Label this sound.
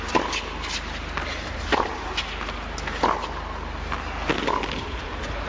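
tennis ball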